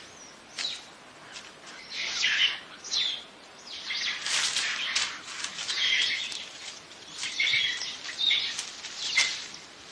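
Rhesus macaques calling in short, irregular high-pitched bursts, some running together, typical of a vocal squabble within the troop.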